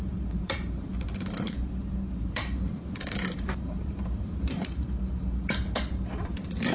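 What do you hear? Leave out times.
Green plastic wavy-edged Play-Doh cutter pressed down through a flat disc of play dough onto a wooden tabletop: irregular sharp clicks and short scraping taps.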